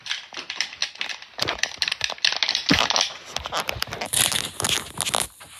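Handling noise on the recording device's microphone: irregular rustling and crackling with many sharp clicks, the loudest click about three seconds in.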